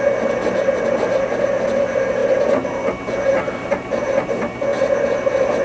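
Roland CAMM-1 vinyl cutter running faintly as it cuts a design into black heat transfer vinyl: a steady motor hum with light ticks as the blade carriage moves.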